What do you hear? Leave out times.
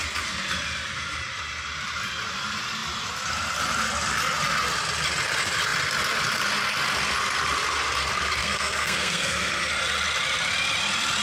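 Hard plastic toy train cars clicking and knocking as they are handled.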